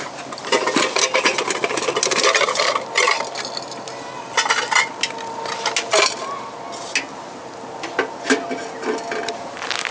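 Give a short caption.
Wood fire crackling and popping in a homemade ammo-can wood stove burning sticks.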